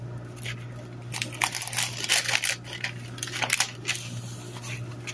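Paper pages of a handmade junk journal being turned and handled: a run of light rustles and small clicks, busiest from about one and a half seconds in until nearly four seconds.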